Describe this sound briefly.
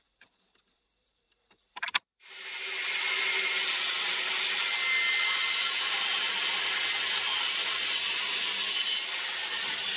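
DeWalt table saw running and cutting through a beech board, with a steady hum under the noise of the blade in the wood.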